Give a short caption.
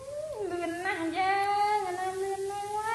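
Baby monkey crying.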